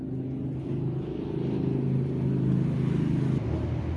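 An engine running steadily, getting a little louder, then dropping suddenly to a lower, steadier hum about three and a half seconds in.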